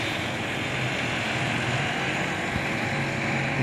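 Steady background hum with a faint hiss and no distinct event; a voice begins right at the end.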